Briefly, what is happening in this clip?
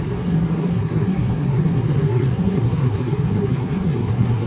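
Steady low rumble of a car's engine and tyres on the road, heard from inside the moving car's cabin.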